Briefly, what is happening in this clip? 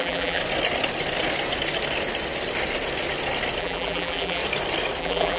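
Copper wire braiding machine running steadily, its bobbin carriers weaving the copper braid shield onto RG-213 coaxial cable, with a fast, even mechanical rattle.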